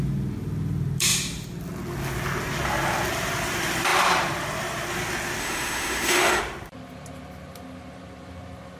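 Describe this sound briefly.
A small homemade toy car's motor running with a steady low buzz as the car travels across a hard tiled floor.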